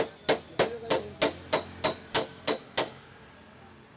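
Paintless dent repair: quick, light hammer taps on the steel front fender of a Hyundai Accent, about three a second, each with a short metallic ring. The taps stop about three seconds in.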